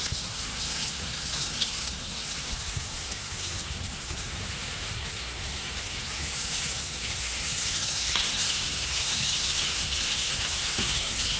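Kitchen faucet running steadily into a sink, water splashing, with a few faint clicks.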